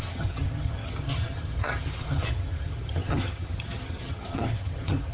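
About half a dozen dull knocks and thumps at uneven intervals, the two loudest about three and four and a half seconds in, over a low steady background rumble.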